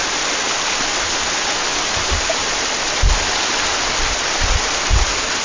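Steady rushing of a river running over a small waterfall, with a few short low thumps in the second half.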